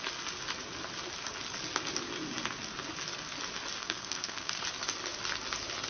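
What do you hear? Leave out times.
Battered tara-no-me shoots deep-frying in oil in a small pan.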